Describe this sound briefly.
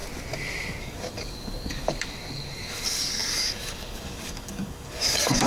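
A hand and forearm rubbing and knocking against parts in a truck's engine bay while feeling around the alternator. A few light clicks come first.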